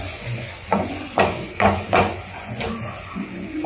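Chopped onions and garlic sizzling in butter in a non-stick kadai. A wooden spatula scrapes and stirs through them in quick strokes, about five between one and three seconds in.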